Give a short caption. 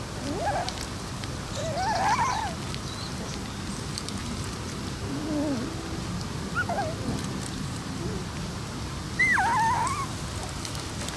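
Three-week-old Shiba Inu puppy whimpering faintly: a handful of short, high whines that slide up and down in pitch, with quiet gaps between them.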